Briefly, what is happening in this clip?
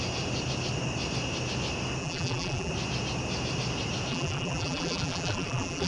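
Night insects calling in a continuous chorus.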